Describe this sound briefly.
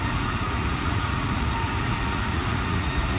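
Rolls-Royce Trent 895 turbofan on a Boeing 777 held at high power during a ground engine run: a steady, loud jet rush with several steady whining tones over it.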